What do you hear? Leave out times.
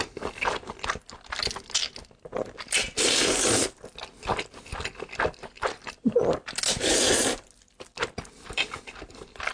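Close-miked eating: wet chewing and crunchy bites, with several long, loud slurps of zhajiangmian noodles.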